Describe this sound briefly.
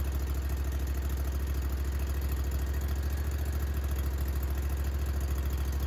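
Briggs & Stratton Vanguard 23 HP V-twin engine, just repowered into a John Deere 318 garden tractor, running right after its first start.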